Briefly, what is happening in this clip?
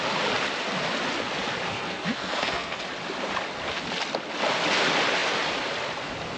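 Sea water rushing and splashing past a sailboat's hull while under sail offshore, with wind buffeting the microphone.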